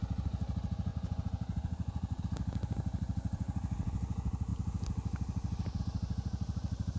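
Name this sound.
ATV engine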